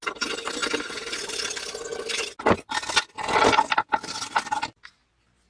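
Bristle brush scrubbing paint-stripping gel over the painted cast metal halves of a 3M Scotch M-96 tape dispenser: a steady scratchy brushing that gives way to several harder, louder strokes about two and a half seconds in, then stops about five seconds in.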